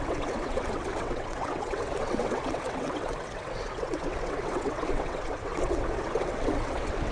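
River water flowing and rippling past the bank in a steady rush, with a sharp click near the end.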